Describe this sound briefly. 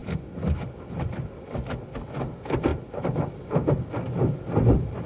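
Automatic car wash heard from inside a truck's cabin: a steady rumble of water and foam spraying over the windshield and body.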